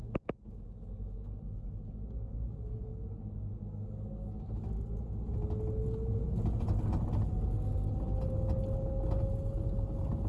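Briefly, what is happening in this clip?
Route bus's engine and drive running, heard from inside the cabin as the bus pulls away and gathers speed.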